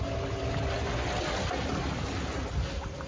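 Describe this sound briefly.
A boat motor runs steadily with water sloshing and splashing alongside as a wire crab trap is hauled up out of the water by its line. A few sharp knocks and splashes break in.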